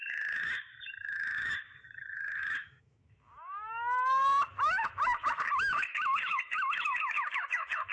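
Green pigeons (punai) calling with their mating call, used as a lure call: warbling whistled notes, a short break about three seconds in, then a few rising whistled glides that run into a long, fast warbling whistle.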